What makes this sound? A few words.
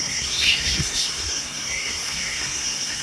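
birds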